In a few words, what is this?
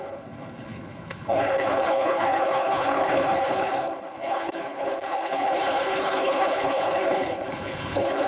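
freight train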